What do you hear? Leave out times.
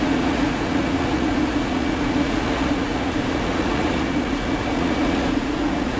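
Class 380 electric multiple unit standing at the platform with its onboard auxiliary equipment running.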